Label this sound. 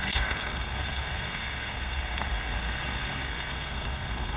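click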